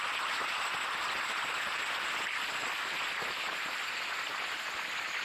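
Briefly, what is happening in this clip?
Musique concrète sound texture.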